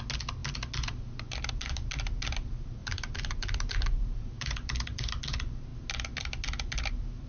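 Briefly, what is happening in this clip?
Typing on Logitech G915 low-profile mechanical keyboards with GL key switches, as a switch sound test.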